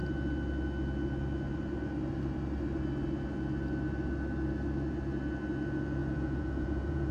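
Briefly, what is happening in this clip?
Rolls-Royce RB211-535E4B turbofan engines of a Boeing 757-200 in flight, heard from inside the cabin beside the engine: a steady deep rumble with a steady high whine over it.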